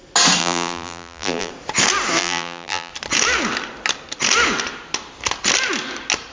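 Power wrench spinning out the oil pan bolts in about ten short bursts, each a quick whirr that rises and falls.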